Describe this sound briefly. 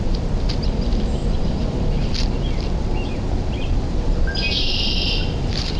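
Outdoor ambience picked up by a trail camera's microphone.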